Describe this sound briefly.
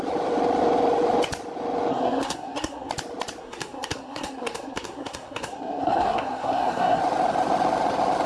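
Pneumatic nail gun firing sharp shots into plywood cabinet panels: a few single shots.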